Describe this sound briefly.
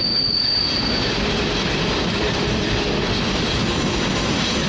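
Freight train running noise heard from aboard a moving freight car: a steady rumble and rattle of the car on the rails.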